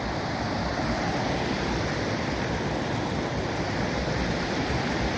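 Steady rushing roar of a river at high flow pouring over rock ledges and rapids at a waterfall, with a low wind rumble on the microphone.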